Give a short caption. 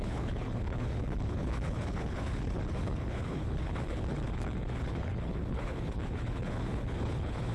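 Heavy wind buffeting on the microphone over the steady engine and road rumble of a vehicle travelling at highway speed.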